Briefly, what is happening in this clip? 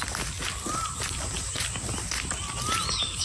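Footsteps on a dry dirt road, with birds calling in short, curving whistled notes again and again.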